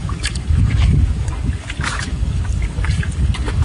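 Hands groping in shallow muddy water, with small scattered splashes over a steady low rumble of wind on the microphone; the rumble swells about a second in.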